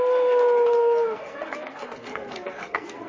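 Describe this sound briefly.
Indistinct chatter of a crowd of children and adults in a large room, many voices overlapping.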